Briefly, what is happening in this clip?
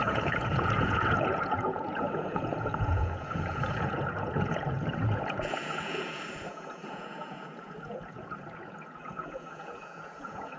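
Scuba breathing heard underwater through a regulator.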